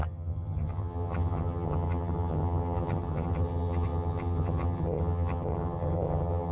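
Steady low rumble with scattered light clicks, the handling and movement noise of a camera strapped to a walking dog's back. Faint distant voices sound behind it.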